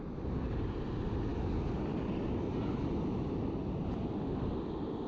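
Steady wind rumble on the microphone with ocean surf washing in behind it.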